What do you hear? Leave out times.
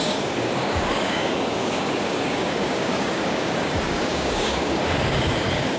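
Fast river water rushing over boulders and rocks: a steady, loud rush of water.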